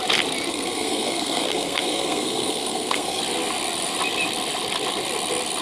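Steady road and wind noise from a camera mounted on a moving bicycle, with a few sharp clicks and rattles scattered through.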